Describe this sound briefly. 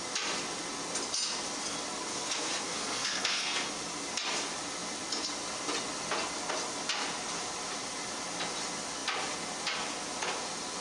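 Coal forge running with a steady rushing hiss of fire and air.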